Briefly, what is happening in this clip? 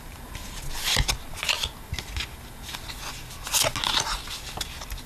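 Yu-Gi-Oh trading cards being handled on a table.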